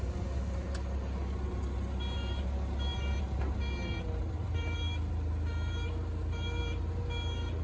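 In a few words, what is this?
forklift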